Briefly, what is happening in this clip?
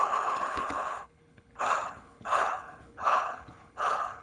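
DCC sound decoder in a model Merchant Navy class steam locomotive, 35004, playing steam effects through its small onboard speaker as the locomotive starts away.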